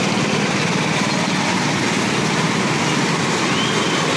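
A small motor running steadily with a rough, even drone.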